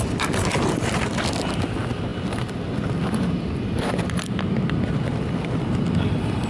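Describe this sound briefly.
Rustling and crinkling of hammock fabric as it is handled, heard a few times over a steady low rumble.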